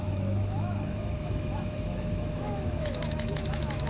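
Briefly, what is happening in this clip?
Car engines revving up and easing off as cars drive past one after another.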